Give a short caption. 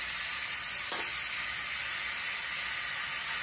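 Marinated pork chop sizzling on a hot indoor electric grill plate.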